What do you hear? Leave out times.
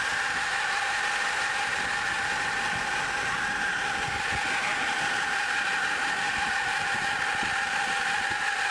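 School bus engine idling, its exhaust blowing out of a crushed, dirt-packed tailpipe with a steady high whistle. The tailpipe was flattened when the bus scraped up the hill.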